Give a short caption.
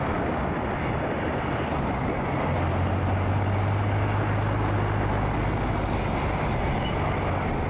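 Double-deck passenger coaches of a train rolling past, a steady noise of wheels on rail.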